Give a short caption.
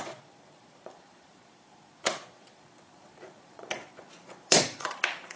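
Sharp clicks and plastic snaps as metal staples are pried out of a clear plastic container's rim with a staple remover, about seven of them spread irregularly.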